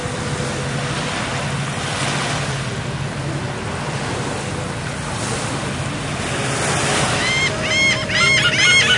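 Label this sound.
birds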